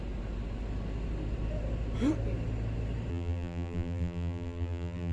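Steady low rumble of a passenger train at a station platform, with faint voices in the background. A brief sharp sound rises in pitch about two seconds in.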